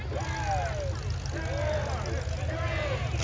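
Demolition derby trucks' unmuffled engines running with a loud, steady low rumble, under the shouts and voices of spectators. A brief sharp crack comes about three seconds in.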